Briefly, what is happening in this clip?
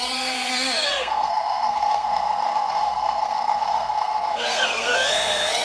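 The electric drive of a 1/14 WLtoys 14600 RC dump truck whining as it drives, rising in pitch as it speeds up and falling as it slows, in several separate runs over a steady hum.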